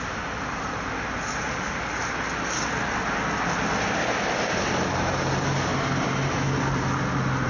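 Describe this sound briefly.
A road vehicle passing.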